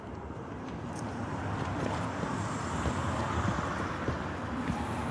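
Street traffic ambience: a steady rumble and hiss that fades in just after the start and slowly grows louder.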